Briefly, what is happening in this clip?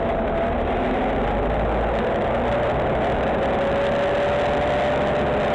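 MCW Metrobus Mk2 double-decker under way, heard from inside the saloon: steady engine and drivetrain noise with a whine running through it.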